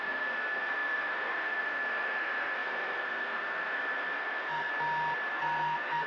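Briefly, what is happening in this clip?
Open air-to-ground radio channel.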